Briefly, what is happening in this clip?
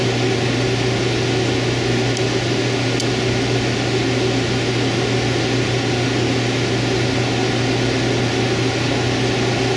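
Steady room tone: a low hum with an even hiss over it, broken only by a few faint brief ticks.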